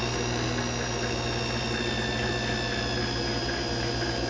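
Small watchmaker's lathe motor running at a steady speed: a high whine over a low hum as it spins the screw, whose head is being flattened.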